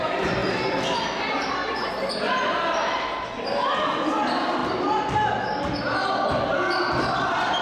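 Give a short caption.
Basketball game sounds echoing in a gym: players and spectators calling out and chattering over each other.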